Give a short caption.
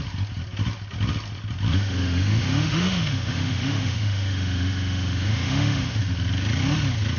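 Yamaha FZ250 Phazer's inline-four engine running on its restart after restoration, revved in several short throttle blips that rise and fall in pitch.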